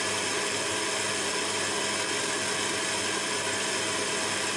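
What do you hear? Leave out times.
Electric stand mixer running steadily, its motor humming as the beater works cake batter in a stainless steel bowl.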